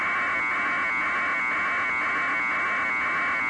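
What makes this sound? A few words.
buzz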